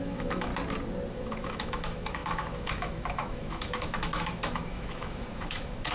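Typing on a computer keyboard: irregular key clicks, a quick flurry about five and a half seconds in, then a louder single keystroke near the end.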